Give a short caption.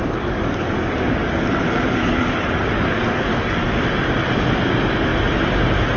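Freight train of container wagons passing at speed.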